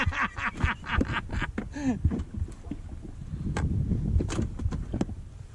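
Wind buffeting the microphone with a low rumble on the open water, and three sharp clicks in the second half.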